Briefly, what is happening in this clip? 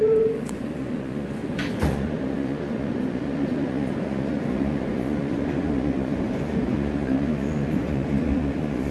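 Inside a New York subway car on the F line.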